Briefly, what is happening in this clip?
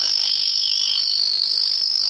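A faint, steady high-pitched buzz with no speech, which starts abruptly as the voice feed cuts out.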